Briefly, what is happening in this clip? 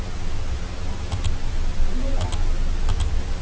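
Computer mouse clicking now and then, about ten sharp clicks spread unevenly, several as quick double ticks, over a faint low hum.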